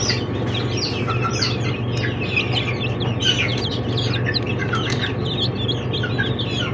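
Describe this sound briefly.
A brood of newly hatched chicks peeping continuously, with many short, high, falling peeps overlapping one another over a steady low hum.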